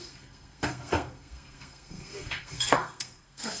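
A few sharp clinks and knocks of a bowl and metal spoon being moved and set down on a table, the loudest about three seconds in.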